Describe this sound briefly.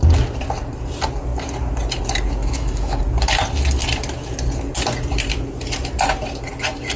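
Hands handling the plastic housing and circuit board of a portable Bluetooth speaker being taken apart: irregular light clicks and knocks of plastic parts and connectors.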